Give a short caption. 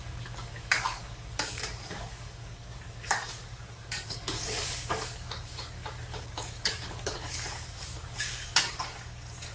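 Metal spoon stirring chicken pieces in a stainless steel pan, clinking and scraping against the pan about half a dozen times, with patches of sizzling hiss as the meat is turned over the heat.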